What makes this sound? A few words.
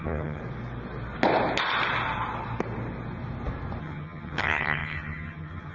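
catcher's mitt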